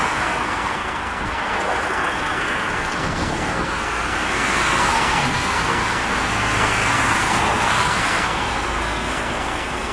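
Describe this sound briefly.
Highway traffic passing close by: tyre and engine noise of vehicles swelling and fading several times, over a steady low rumble.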